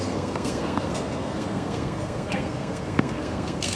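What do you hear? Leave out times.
Tennis stadium ambience: a steady crowd murmur with a few sharp ball bounces and racquet hits on a tennis ball.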